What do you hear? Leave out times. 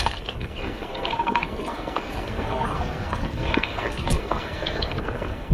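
Trek Roscoe 7 mountain bike rolling down a dirt trail: a steady rush of tyre noise, with a few sharp clicks and knocks from the bike.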